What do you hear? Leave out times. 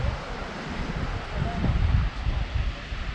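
Wind buffeting the camera microphone in uneven gusts, with a deep rumble throughout.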